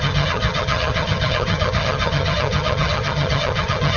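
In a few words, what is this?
car starter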